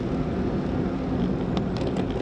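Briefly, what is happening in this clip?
Road traffic and wind rushing over a bicycle-mounted action camera's microphone, a steady loud noise. There are a few short knocks.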